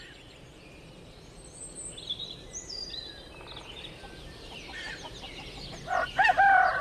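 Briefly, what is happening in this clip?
Wild birds chirping and calling.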